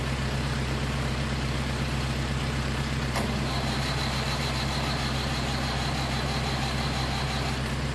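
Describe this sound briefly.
Massey Ferguson 165 tractor engine idling steadily.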